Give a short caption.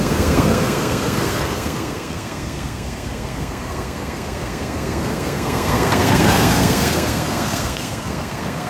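Sea surf breaking and washing in among boulders on a rocky shore.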